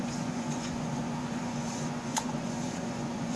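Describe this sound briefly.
Light handling of a glass candle jar and its lid: a couple of faint sharp clicks over a steady low hum.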